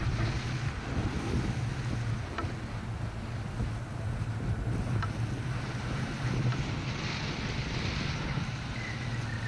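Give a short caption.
Steady wind rushing and buffeting over a camera microphone in a tandem paraglider's flight, a low rumble that rises and falls with the gusts.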